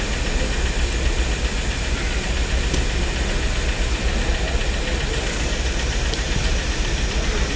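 Motorcycle engines idling steadily just after a cold start in near-freezing air, a continuous low rumble.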